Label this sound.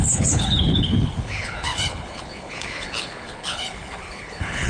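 waterfowl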